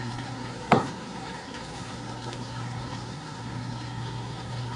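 Shrimp and string beans cooking in coconut milk in a wok, a steady sizzling simmer, with one sharp knock about a second in.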